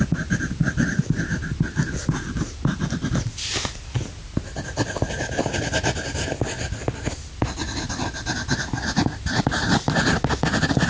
Sound effects > Objects / House appliances
Writing on paper with pencil 02
signature, write, paper, draw, writing, pencil, sign, pen, drawing, sheet, scribble